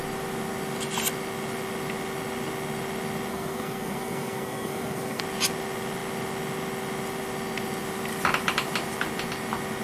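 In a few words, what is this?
plastic case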